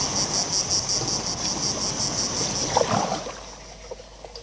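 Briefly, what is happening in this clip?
Tropical forest ambience.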